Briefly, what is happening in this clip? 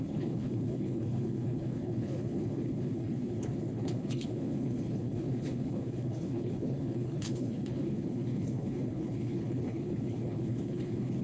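Steady cabin noise aboard an Airbus A330-200 descending toward landing: a constant low rumble of engines and airflow, with a few faint ticks.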